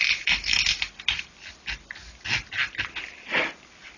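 Kitchen knife cutting through a raw whole chicken, in a run of short irregular scraping and crunching strokes, loudest in the first second.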